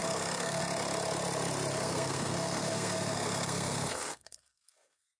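Reciprocating saw with a Diablo demolition blade cutting through 3-inch ABS sewer pipe, running at a steady buzz. It stops abruptly about three-quarters of the way in, leaving only a few faint clicks.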